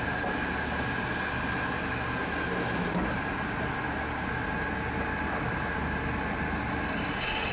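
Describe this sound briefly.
A marble resizing machine runs steadily, its motor-driven circular saw blades spinning under water spray.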